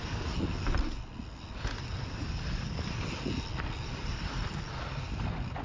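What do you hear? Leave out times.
Wind rushing over the camera microphone and knobby mountain-bike tyres rolling on packed dirt as the bike rides over jumps, with scattered knocks and rattles from bumps.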